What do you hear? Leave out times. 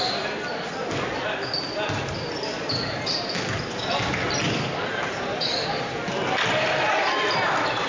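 Basketball bouncing on a hardwood gym floor during play, with players' and spectators' voices echoing through a large hall.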